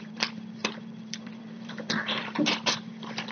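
Fingers picking and scratching at a taped cardboard box: a run of sharp clicks and taps, with short scratchy rustles a little past halfway.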